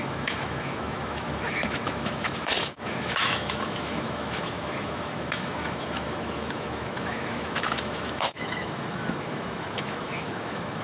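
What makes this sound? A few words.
softball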